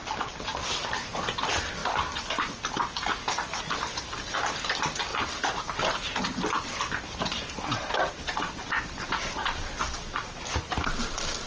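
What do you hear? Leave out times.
Dogs making small sounds amid many short clicks and scuffs.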